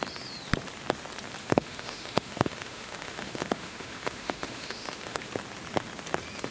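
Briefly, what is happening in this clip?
Rain falling, with many irregular sharp drips and drops striking hard surfaces close by over a steady hiss. Faint high chirps come now and then.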